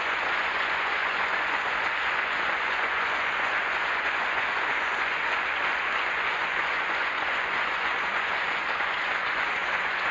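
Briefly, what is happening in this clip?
Large audience applauding steadily, the clapping merged into one even, unbroken ovation.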